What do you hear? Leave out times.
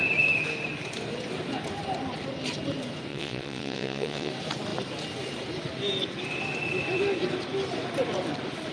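Voices of a street crowd talking and calling out over one another.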